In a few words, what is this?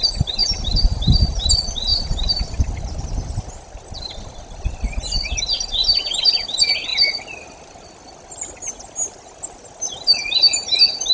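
songbird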